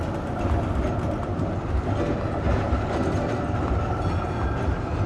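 Melbourne trams rolling past, their steel wheels rumbling and clattering over the rails.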